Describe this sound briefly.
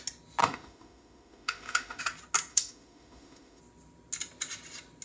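Irregular clicks and light knocks of rifle parts being handled as a handguard is fitted onto a Sage EBR chassis.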